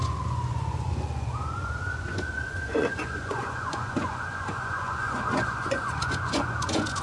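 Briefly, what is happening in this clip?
Emergency vehicle siren wailing.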